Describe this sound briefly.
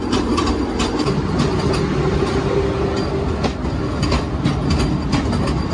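Train moving on the tracks, its wheels clicking and clattering over the rail joints under a steady rumble.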